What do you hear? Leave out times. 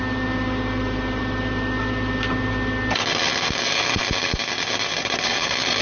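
Electric arc welding on a steel push-mower deck.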